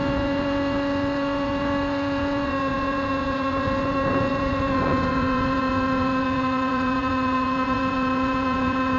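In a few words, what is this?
model airplane motor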